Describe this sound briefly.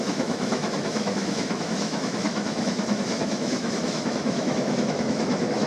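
Double-headed steam train passing: LMS Jubilee 4-6-0 45690 Leander and 8F 2-8-0 48151 working hard, with rapid exhaust beats and hissing steam from the cylinder drain cocks.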